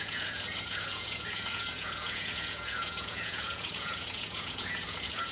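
Aubergine slices shallow-frying in hot oil in a stainless steel pan: a steady sizzle with fine crackling.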